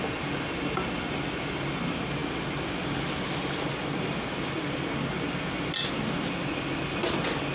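Metal kitchenware clanking as soup stock is strained through a wire-mesh strainer into an aluminium saucepan: three sharp clanks, the loudest about five and a half seconds in. Under them runs the steady rush of a commercial gas range and kitchen ventilation.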